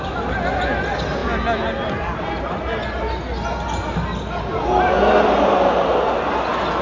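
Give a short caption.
Arena crowd noise at a live basketball game: a steady murmur of many voices with a basketball bouncing on the hardwood court.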